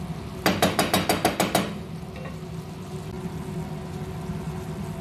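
About half a second in, a metal utensil or lid clatters against the cooking pot in a quick run of about eight sharp clicks. Then a steady hum continues with a faint sizzle as the liver and onions cook.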